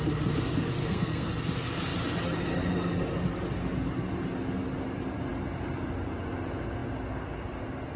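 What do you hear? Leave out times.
Passenger train running past close by and moving away: a steady rumble of wheels on rail.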